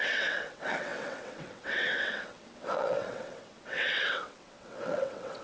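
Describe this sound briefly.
A woman breathing hard from exertion during a dumbbell lunge-and-deadlift set.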